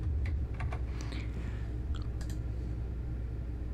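A few faint keystrokes on a computer keyboard, scattered through the first two and a half seconds, over a steady low hum.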